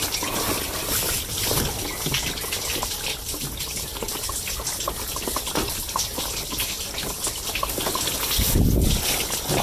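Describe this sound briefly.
Engine coolant faintly trickling and dripping from the loosened thermostat housing.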